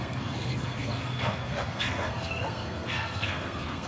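A dog giving several short, high-pitched yips and barks over background chatter.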